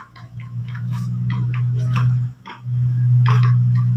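Domestic cat growling low and steady over the rat it has caught: two long growls with a short break about two and a half seconds in. Irregular sharp clicks sound throughout.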